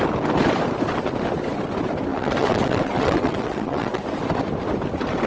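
Strong wind buffeting the microphone, a loud rumbling noise that surges and dips in uneven gusts.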